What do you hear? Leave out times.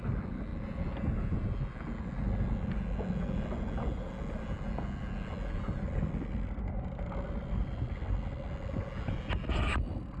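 Boat engine running under way with wind and water rushing past.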